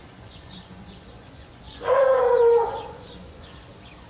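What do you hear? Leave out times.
Outdoor ambience.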